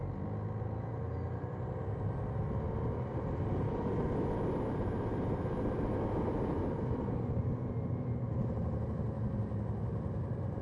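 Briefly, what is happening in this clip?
Detroit Diesel Series 60 inline-six diesel of a 2002 MCI D4000 coach, heard from on board, running steadily.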